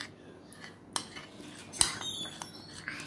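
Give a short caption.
Metal spoon scraping thick chocolate batter off the inside of a glass bowl, with irregular soft scrapes and a few sharp clinks of spoon on glass.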